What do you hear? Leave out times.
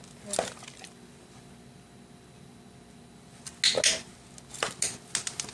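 Sharp plastic clicks from a dog-training session in which a dog presses a wireless doorbell push button and is marked with a training clicker.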